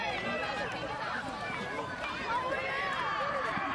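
Football crowd and sideline voices shouting and cheering over one another as a play runs, many voices overlapping with no single speaker standing out.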